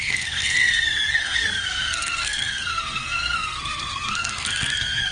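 Spinning reel's drag screaming in one continuous whine that wavers up and down in pitch as a big hooked fish pulls line off the spool.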